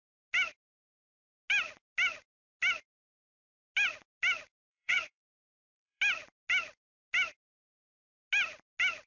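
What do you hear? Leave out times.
Cheetah calling: short high-pitched calls in groups of three.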